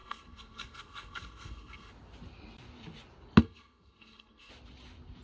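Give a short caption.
Hands kneading soft flour dumpling dough in a plastic bowl.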